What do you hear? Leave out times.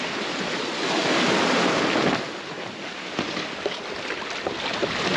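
Wind buffeting the microphone over the rush of sea water along a sailboat's hull as it runs downwind, swelling and easing.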